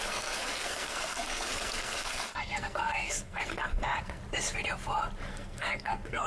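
A steady hiss-like noise for about three seconds, then a man whispering close into a microphone, ASMR-style.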